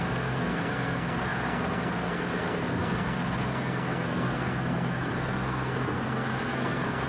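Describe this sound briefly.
Liebherr T 236 mining dump truck's diesel engine running steadily as the truck moves off, its deep engine note shifting slightly in pitch.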